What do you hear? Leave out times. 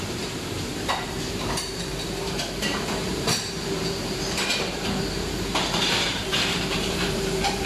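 Single-tank conveyor dishwasher running: a steady hum with a hiss of water spraying inside the machine, and frequent clanks of pots and pans knocking in their racks as the conveyor carries them through.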